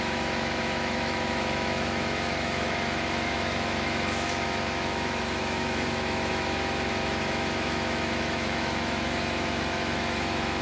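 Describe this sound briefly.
Air compressor starting up and running steadily.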